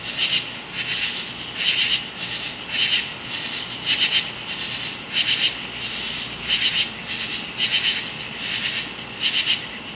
Soundscapes > Nature
Crickets Katydids and Some Windchimes 72425
Condo deck recording of katydids and crickets chirping away during a Summer evening. An occasional light breeze "activates" my wind chimes. Recorded with a Zoom H6 Essential. Edited with AVS Audio editor.
bugs, crickets, insects, katydids, wind-chimes